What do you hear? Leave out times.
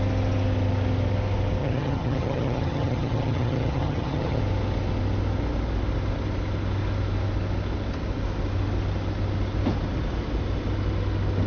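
Heavy diesel construction machinery running together, an asphalt paver, a roller compactor and a dump truck, making a loud, steady low rumble.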